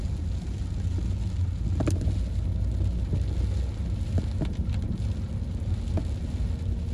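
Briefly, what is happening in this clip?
Car driving through heavy rain, heard from inside the cabin: a steady low rumble of engine and tyres on the wet road.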